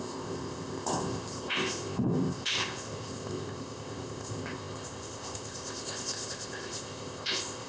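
A pool shot: the cue tip strikes the cue ball about half a second in, the cue ball clicks sharply into an object ball, and the object ball drops into a pocket, with one more knock right after. A single lone click near the end.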